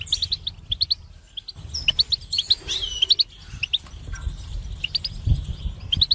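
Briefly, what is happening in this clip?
European goldfinch singing: a continuous stream of high, quick twittering chirps and trills.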